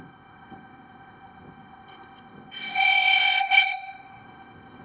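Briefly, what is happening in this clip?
An Exmoor-built 0-4-2T miniature steam locomotive approaching with its passenger train, its running sound slowly growing louder.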